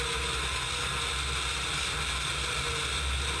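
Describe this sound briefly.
Klimov TV3-117 helicopter turboshaft engines of a turbine tractor puller running steadily, a constant high turbine whine over a low rumble.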